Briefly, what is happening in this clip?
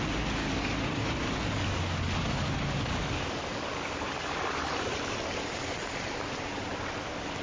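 Water from a burst water main rushing and spreading across the road surface, a steady hiss of flowing water.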